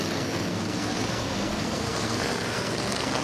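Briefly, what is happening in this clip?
A pack of dirt-track stock cars running laps together, many engines at once. Their pitches rise and fall as cars pass and throttle on and off through the turns, in a loud, unbroken, steady din.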